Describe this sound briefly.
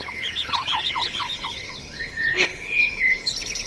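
A brood of day-old ducklings peeping: many quick, high chirps overlapping one another.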